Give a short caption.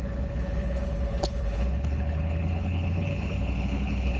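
1977 Ford Bronco driving along a street: its engine running steadily under way, with tyre and road noise.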